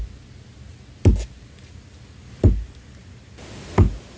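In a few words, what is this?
wood chopping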